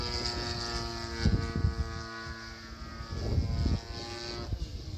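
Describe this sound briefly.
Flex Innovations Mamba 70 radio-controlled plane flying overhead, its motor and propeller making a steady whine.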